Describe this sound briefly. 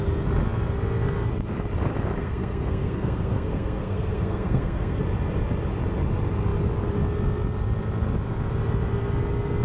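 Yamaha motor scooter engine heard from the rider's seat.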